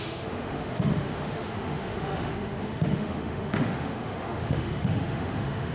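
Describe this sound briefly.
Footballs being kicked on a grass pitch during a training drill.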